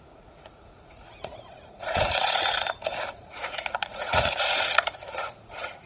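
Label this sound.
chainsaw starter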